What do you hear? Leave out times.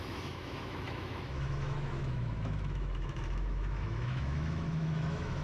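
Shaktiman (MAN 415) military truck's diesel engine running with a steady, rough clatter.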